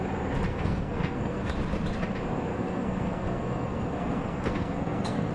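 Cabin noise inside a KAMAZ-6282 battery-electric bus on the move: steady road and tyre rumble with a low hum, and a couple of short clicks.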